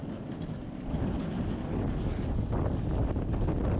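Strong gusting wind buffeting the camera's microphone: a loud, low rumbling rush that swells about a second in.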